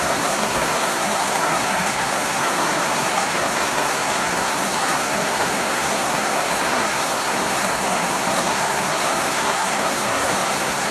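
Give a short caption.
A stream running steadily, a continuous even rush of flowing water with no change in level.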